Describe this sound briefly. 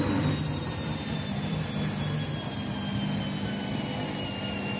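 Candy washing machine in its final spin, the drum motor giving a steady hum under a high whine that falls slowly in pitch as the drum slows.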